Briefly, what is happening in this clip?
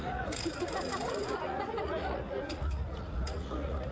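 Many people talking at once, an indistinct chatter of overlapping voices, with scattered short clicks and rustles throughout.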